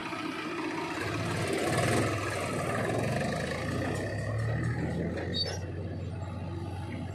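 Diesel engine of a backhoe loader running under load as it works its hydraulic arm to dump soil, getting louder about a half to one and a half seconds in.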